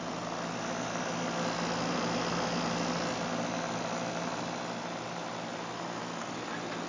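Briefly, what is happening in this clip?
Home-built heat pump water heater running: its air-conditioner compressor hums steadily under the broad rush of air from the radiator fan.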